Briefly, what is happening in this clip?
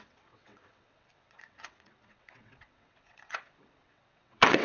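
Shotgun fired at steel knockdown targets.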